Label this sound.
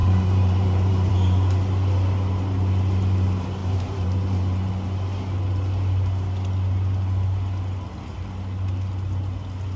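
engine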